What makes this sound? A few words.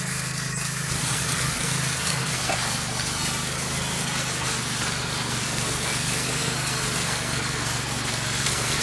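ride-on mower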